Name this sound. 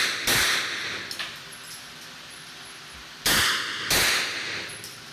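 gunshot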